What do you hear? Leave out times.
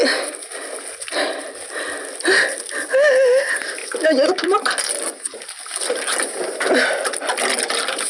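Wet squelching and rubbing of a large raw octopus being gripped and scrubbed with coarse salt by gloved hands.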